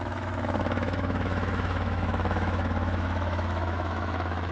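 Light helicopter running, with a steady low engine drone and a rapid, even beat from the rotor blades. It grows louder over about the first second, then holds steady.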